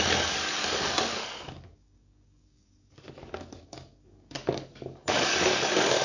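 Braun electric hand mixer running, its twin beaters whipping heavy 33% cream toward the semi-whipped stage. The motor runs steadily for about two seconds and fades out. After a pause with a few short clicks it runs again near the end.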